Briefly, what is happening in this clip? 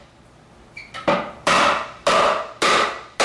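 White rubber mallet tapping a wooden drawer box's dovetail joint together.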